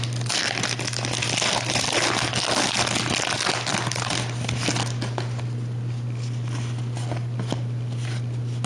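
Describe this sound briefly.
Trading-card pack wrapper crinkling and tearing, with cards being handled, in two long stretches of dense crackling and quieter rustling between them. A low steady hum runs underneath.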